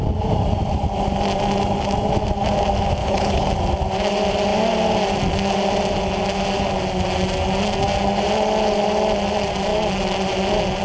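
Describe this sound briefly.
DJI Phantom FC40 quadcopter's brushless motors and DJI 9450 propellers, heard from the onboard GoPro: a steady buzzing whine whose pitch wavers slightly as the throttle shifts.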